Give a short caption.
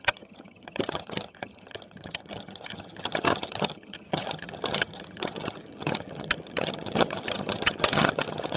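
Specialized Stumpjumper mountain bike ridden over a dirt trail, heard through its frame: tyres rolling and crunching over dirt and dry leaves, with constant rattles, clicks and knocks as the bike bounces over the ground.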